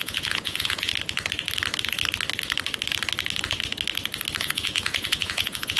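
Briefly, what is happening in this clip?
Continuous fast typing on a Daring Run Flip6p custom mechanical keyboard (a 60% board with numpad, gasket-mounted on a polycarbonate plate): a dense stream of key clacks.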